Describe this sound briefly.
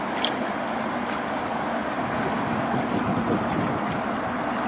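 Passing lake freighter's engines running with a steady low hum, growing slightly louder as the stern draws near, with water gurgling along the hull and shore.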